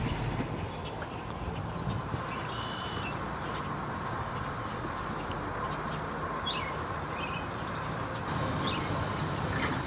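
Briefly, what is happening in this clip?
Engines of vintage cars driving slowly past one after another.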